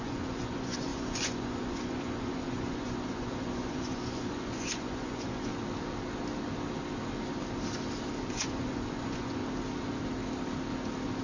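1988 Donruss baseball cards being handled and moved one by one through a stack, with about three short, crisp card snaps spread a few seconds apart. A steady low hum runs underneath.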